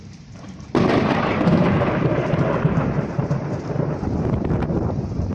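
A loud thunderclap breaks about half a second in and rolls on as a long rumble that slowly fades, over steady rain.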